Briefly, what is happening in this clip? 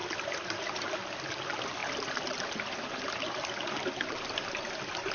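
Steady trickling water, a continuous splashing hiss dotted with many small pops.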